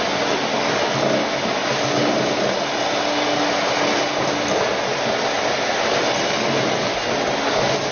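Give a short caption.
Electric hand mixer running steadily at a constant speed, its beaters churning through butter and sugar in a stainless steel bowl as they are creamed together.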